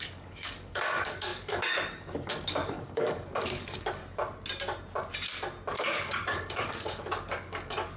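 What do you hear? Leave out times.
Irregular scraping strokes of hand work on a steel sword blade clamped to a wooden beam.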